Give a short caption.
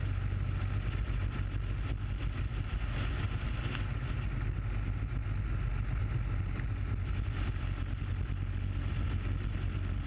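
Briggs & Stratton Animal single-cylinder four-stroke kart engine running steadily at high speed, heard on board the kart.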